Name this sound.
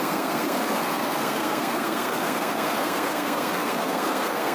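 river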